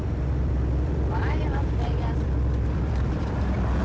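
Steady low drone of a semi truck's diesel engine and tyres, heard from inside the cab while cruising at highway speed.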